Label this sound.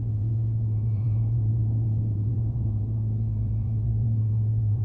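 hum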